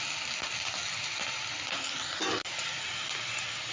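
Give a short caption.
Chopped onion and green capsicum sizzling in hot oil in a nonstick kadai while a spatula stirs them, with a few sharp taps of the spatula against the pan.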